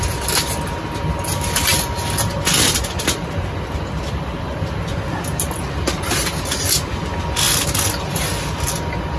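Aluminium foil wrappers crinkling and rustling in short, scattered bursts as sandwiches are handled and eaten.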